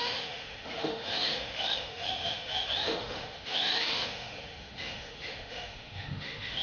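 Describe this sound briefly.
LaTrax 1/18-scale electric RC car's motor and gear drive whining in repeated throttle bursts, the pitch rising and falling as it speeds up and slows.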